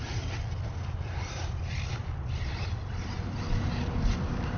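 Footsteps crunching and scuffing on a dry dirt track, a bit under two a second, over a steady low rumble of wind on the microphone.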